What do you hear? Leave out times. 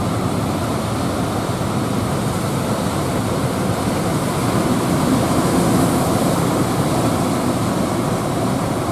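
Heavy surf.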